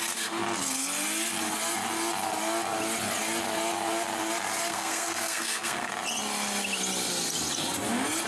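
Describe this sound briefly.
Toyota Hilux's Nissan RB20 straight-six held at high revs in a burnout, the rear tyres spinning and squealing.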